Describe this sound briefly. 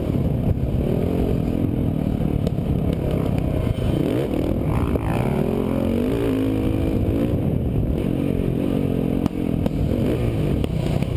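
Dirt bike engine heard from on the bike as it is ridden round a motocross track.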